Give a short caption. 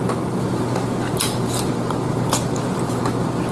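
Raw cucumber slices being chewed close to the microphone: a scattering of crisp crunches.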